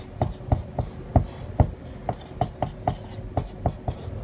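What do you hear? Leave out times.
Blue marker writing letters on a whiteboard.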